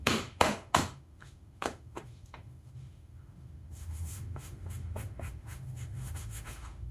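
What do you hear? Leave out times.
Shoe insoles being slid, rubbed and pressed by hand against a sheet of sole material, over a low steady rumble.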